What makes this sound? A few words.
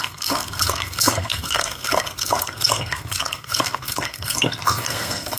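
dog drinking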